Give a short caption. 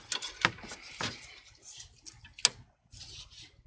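Hands in nitrile gloves handling parts inside a computer case: irregular clicks, taps and knocks of metal and plastic, with stretches of scraping and rustling.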